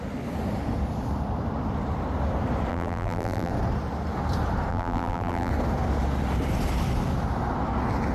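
Interstate traffic passing close by at highway speed: a continuous rush of tyre and engine noise with a heavy low rumble, growing louder in the second half as vehicles come by in the near lane.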